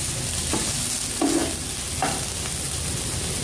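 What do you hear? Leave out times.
Diced carrots and beans sizzling as they sauté in butter in a non-stick frying pan.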